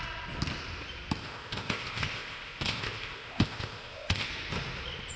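Basketballs bouncing on an indoor court floor: a string of sharp, irregularly spaced thuds, the loudest about four seconds in.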